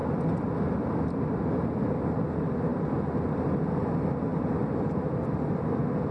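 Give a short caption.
Jet airliner cabin noise in flight, heard from a window seat: an even, unchanging rush of engine and airflow sound with a faint steady hum.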